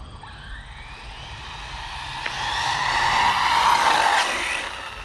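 Electric RC truggy with a Castle Creations 2200KV brushless motor whining as it speeds past on asphalt. The whine rises in pitch as it comes closer, is loudest about three and a half seconds in, then falls away.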